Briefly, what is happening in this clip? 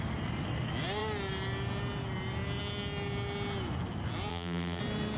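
Small engine of a radio-controlled model airplane running in flight: a steady whine that dips briefly in pitch and comes back up a couple of times as the throttle changes, over a low rumble of wind noise.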